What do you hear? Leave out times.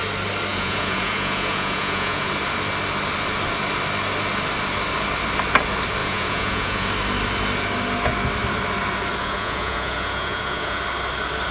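Electric vertical paste-grinding mill running steadily under load, its motor and grinding head giving a continuous whirring drone while brown paste pours from the spout.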